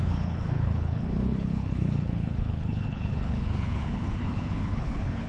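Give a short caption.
Street traffic: motorcycle-driven tricycles and cars running and passing close by, a continuous low engine rumble.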